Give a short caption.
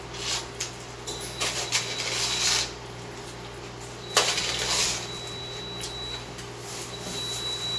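Paper fast-food wrapper crinkling and rustling in repeated short bursts as it is handled and unwrapped, over a steady low hum.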